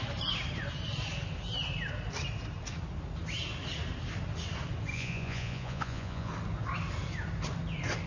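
Macaques screaming and squealing in a squabble: a run of short, high calls, many falling in pitch, over a steady low rumble.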